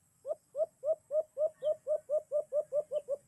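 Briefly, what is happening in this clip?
A caged dove (alimukon) cooing in long runs of even, low-pitched notes.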